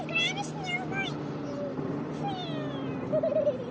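A high-pitched voice with wavering, drawn-out tones, one held note near the end, over the steady low drone inside a moving car.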